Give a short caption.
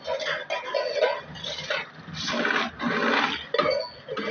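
Tin-plate can bodies clinking and clattering as a can-forming machine works them, with short pitched squeals coming and going.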